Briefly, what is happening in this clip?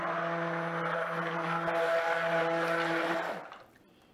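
Stick (immersion) blender mixing a bowl of cold-process soap batter: a short burst, a brief blip.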